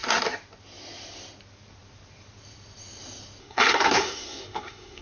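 Hard miniature scenery pieces clicking and clattering as they are handled and set down: a brief clatter at the start, a quiet stretch, then a louder sharp clack with a short ring at about four seconds.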